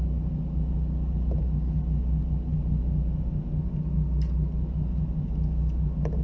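Fishing boat's engine running steadily, a low, constant hum, with a few light clicks of hooks and lures being handled.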